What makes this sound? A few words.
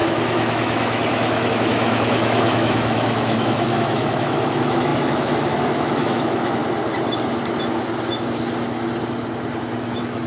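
road train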